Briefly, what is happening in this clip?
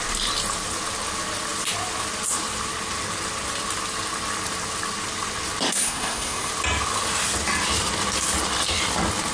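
Thick mixed fruit jam simmering in an aluminium pot near its setting point: a steady low bubbling with scattered sharp pops.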